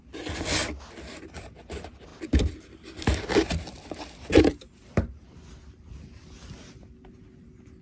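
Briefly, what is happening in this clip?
Kitten meowing.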